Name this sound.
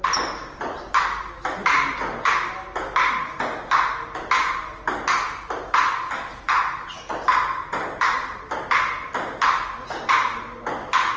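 table tennis ball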